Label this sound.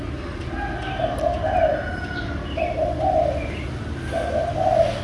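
dove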